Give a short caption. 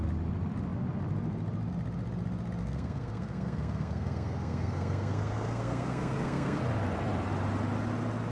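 Small hatchback car driving slowly over a cobbled street.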